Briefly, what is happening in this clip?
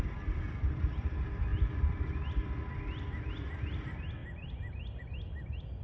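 Wind rumbling on the microphone.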